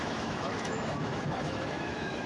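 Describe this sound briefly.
Tuticorin–Mysuru Express passenger train rolling past, a steady rumble of its coaches on the track.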